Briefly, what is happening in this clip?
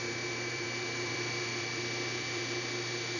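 Bench grinder motor running with a steady hum.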